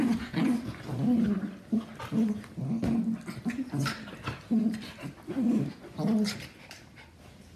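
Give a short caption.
Miniature schnauzer and giant schnauzer play-fighting, giving a string of short, low growls.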